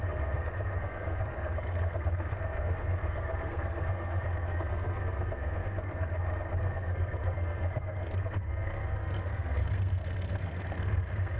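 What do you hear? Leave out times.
Cruiser motorcycle engines running, mostly at idle, heard through a camera mounted on one of the bikes, with a steady low rumble.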